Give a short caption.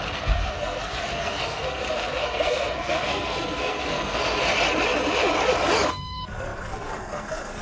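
Electric motor and gearbox of a 3D-printed radio-controlled Unimog model truck whining as it crawls over dirt, the pitch rising and falling with the throttle.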